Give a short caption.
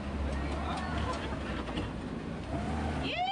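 Tour vehicle's engine running with a steady low rumble as it drives along a dirt track, heard from on board, with faint voices over it.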